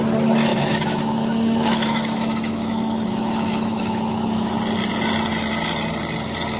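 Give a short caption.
Engines of road-paving machinery, such as a pneumatic-tyred roller and an asphalt paver, running in a steady, even drone. A few brief knocks sound over it.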